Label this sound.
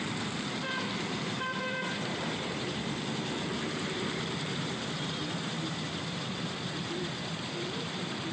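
traffic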